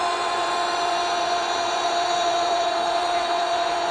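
A steady, held sound of several fixed pitches over a hiss, unchanging throughout, that cuts off near the end.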